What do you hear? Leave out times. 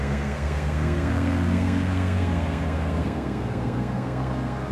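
Propeller plane's engine running, a loud, noisy drone on the airfield.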